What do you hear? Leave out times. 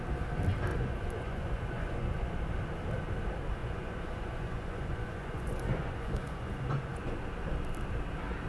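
Inside a SEPTA Regional Rail passenger car: the steady low rumble of the train running, with occasional knocks.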